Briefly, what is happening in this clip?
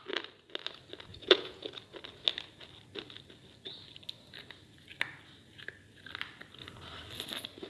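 A person biting and chewing a bar of white edible slate: sharp, dry crunches as pieces snap off, coming in bunches with quieter chewing crunches between.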